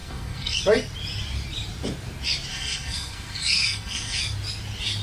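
Several birds chirping and calling over and over, with a couple of lower falling calls in the first two seconds, over a faint steady low hum.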